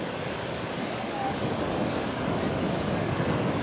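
Steady noise of surf breaking along a beach, mixed with wind on the microphone.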